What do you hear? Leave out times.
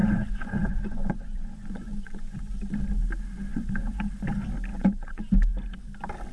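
Small Sabot sailing dinghy rocking at the shore: water slapping against the hull, with irregular knocks and clunks as the sailor shifts about the boat and handles its gear.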